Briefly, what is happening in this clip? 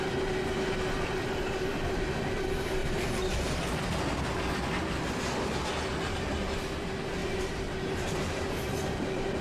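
A loaded coil-steel freight train rolling past at speed.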